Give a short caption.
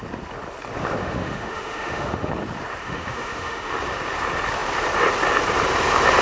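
Wind rushing over the microphone while skiboards slide and scrape over groomed snow on the way down the slope.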